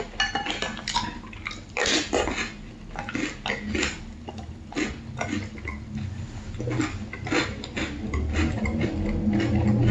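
A person chewing a mouthful of crunchy French Toast Crunch cereal in milk: irregular crisp crunches, several a second, loudest about two seconds in.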